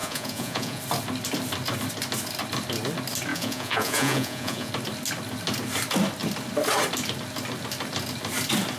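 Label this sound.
shovel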